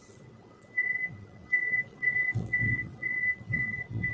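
MG Gloster's parking-assist beeps in the cabin: a steady run of short, high-pitched beeps about two a second, starting about a second in, the first one slightly longer.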